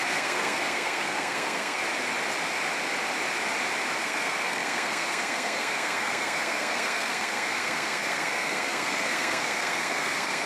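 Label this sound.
rain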